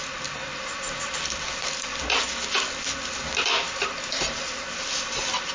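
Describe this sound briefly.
Hands handling a stiff starched burlap hat and its pinned fabric lining: scattered rustling with irregular small sharp clicks and taps, a handful of them louder.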